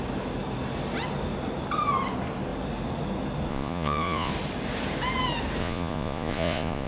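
A very young kitten mewing: five short, high-pitched mews at uneven intervals, each dropping in pitch at its end.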